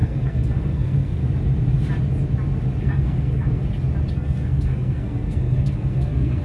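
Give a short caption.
Steady low rumble of a moving vehicle heard from inside, running evenly.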